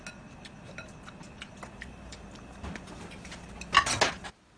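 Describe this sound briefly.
Wooden chopsticks clicking and tapping against a glass bowl while eating ramen, many light clicks throughout.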